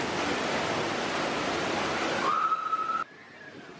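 Steady rush of flowing and falling water from water-park slides. A short held high tone comes in about two and a half seconds in, then the sound drops abruptly to a much quieter background about three seconds in.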